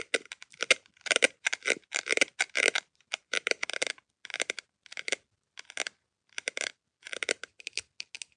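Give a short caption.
Long fingernails tapping and scratching on small cosmetic jars and lids (a cut-glass lid, a clear jar, a glossy red round jar), making rapid runs of light clicks with short pauses.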